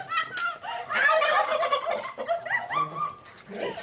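Rooster squawking in a rapid, chattering run of short rising calls, busiest in the middle, the agitated cries of a bird fighting off a dog.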